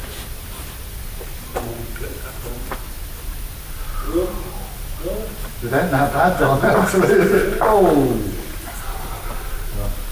Long mat bowls ... voices ... heating ... Olympus LS 14 integral mics ...